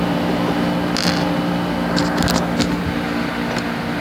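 Handling noise: a few small clicks and taps, one about a second in and a short cluster around two and a half seconds, over a steady low hum in the room.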